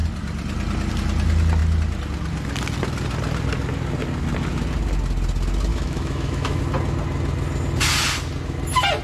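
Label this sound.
truck engine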